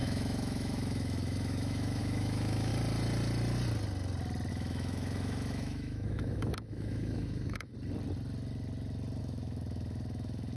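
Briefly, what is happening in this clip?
Quad (ATV) engine running under way, its pitch rising and falling with the throttle.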